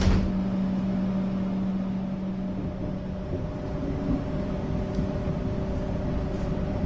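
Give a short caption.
Comeng electric suburban train from inside the carriage.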